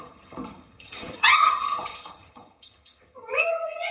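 A young woman's sharp shriek about one and a half seconds in, then a second cry that rises in pitch near the end.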